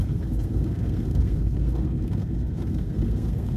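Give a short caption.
Car driving over cobblestone paving: a steady low rumble of tyres on the stones and road noise.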